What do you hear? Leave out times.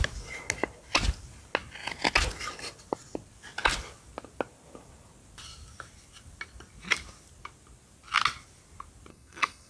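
Knife cutting wood.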